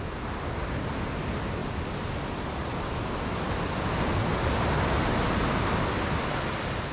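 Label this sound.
ocean waves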